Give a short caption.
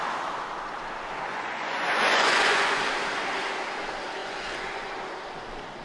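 Road traffic passing close by: three vehicles go by in turn, their tyre and engine noise rising and fading away.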